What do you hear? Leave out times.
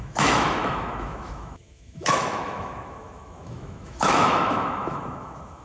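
Badminton smashes.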